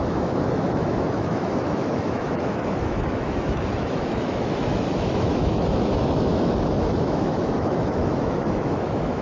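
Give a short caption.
Sea surf washing on a beach, a steady rush of breaking waves that swells louder now and then, with wind on the microphone.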